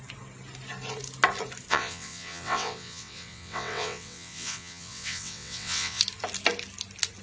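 Whole cumin seeds, dried red chillies and a bay leaf sizzling and crackling in hot mustard oil, the tempering (phoron) for a curry, in a non-stick frying pan. A wooden spatula stirs and scrapes through the oil with several louder strokes.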